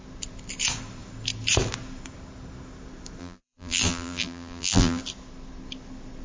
Sound effects > Objects / House appliances
Fire, Lighter, Flint, Flicking, Sparking
Recorded with a Tascam DR-05X. Thank you!
Flint, Gas, Fire, Flicking, Light, Lighter, Sparking